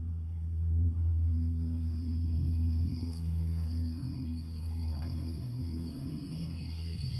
klanginstallation in der markthalle der spichernhöfe zur projektpräsenation im september 07 im rahmen von plan 07
project: klang raum garten/ sound in public spaces - in & outdoor nearfield recordings